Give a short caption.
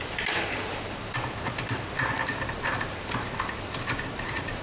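Scattered light metallic clicks and clinks of hand tools and parts being handled: a diesel unit pump being fitted into a steel clamping fixture and a hex key taken from a metal tray.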